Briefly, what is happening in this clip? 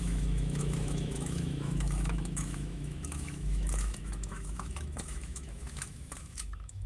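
Hands rubbing and turning wet raw fish pieces with lime in a stainless steel bowl: soft squelching with many small clicks and a few sharp ticks against the metal.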